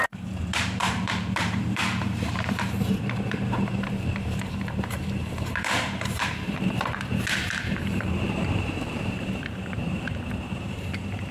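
Glass marbles rattling down a wooden pegboard, cut off suddenly under half a second in. Then a pink plastic shell-shaped case is handled and opened, giving a scatter of sharp plastic clicks and taps over a steady low hum.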